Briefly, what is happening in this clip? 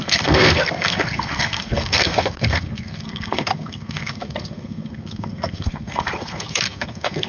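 Water slapping and splashing against the hull of a small outrigger boat, in irregular bursts over a steady low rumble.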